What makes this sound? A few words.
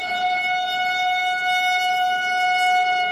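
train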